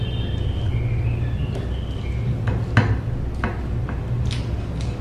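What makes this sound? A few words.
eating sounds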